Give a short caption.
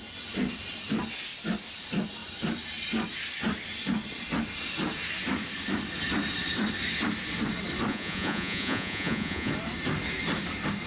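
Steam locomotive pulling a train away.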